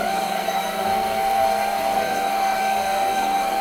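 A small electric motor running with a steady whine over a loud hiss. It rises slightly in pitch at the start as it comes up to speed, then holds an even pitch.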